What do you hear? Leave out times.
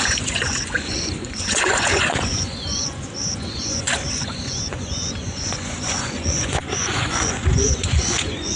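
A small barbel splashing in a landing net at the water's edge, with several short splashes, knocks and rustles of handling.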